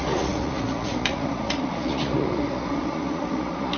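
Steady hum inside a Kone EcoDisc elevator cab while the doors stand open, broken by a few sharp clicks spaced irregularly, likely from the door-close button being pressed before it takes effect.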